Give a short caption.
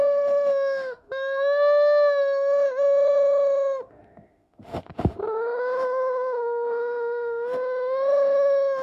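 Squeaky rubber chicken toy being squeezed again and again.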